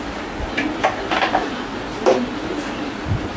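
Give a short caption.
Sharp clicks and knocks of a plastic folding table's steel legs and wire leg braces being handled and snapped against the plastic underside of the tabletop, five or six separate clicks.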